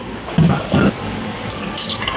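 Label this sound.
cooking utensils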